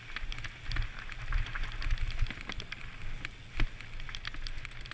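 Mountain bike ride on rocky gravel trail heard from the bike: wind rumbling on the microphone over tyres crunching on dirt and stones, with the bike rattling in many quick clicks and one sharp knock about three and a half seconds in.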